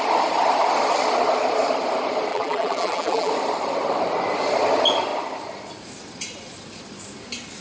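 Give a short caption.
Singapore MRT train running, heard from inside the carriage.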